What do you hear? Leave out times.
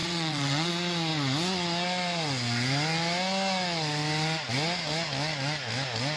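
Stihl MS461 two-stroke chainsaw cutting through a felled log at full throttle, its engine pitch dipping and recovering again and again as the chain bites into the wood.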